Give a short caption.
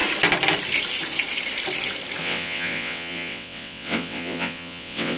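Sliced onions frying in a large aluminium pot of hot oil.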